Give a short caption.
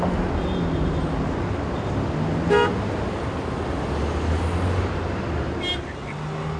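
Road traffic: vehicle engines running.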